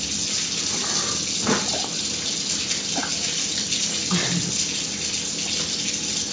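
Steady hiss with a few soft, short sounds about one and a half, two and a half and four seconds in, as a baby sips water from a small drinking glass.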